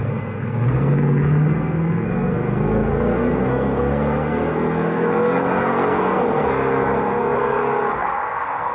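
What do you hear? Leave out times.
Ford Mustang GT's 5.0-litre V8 running at low revs.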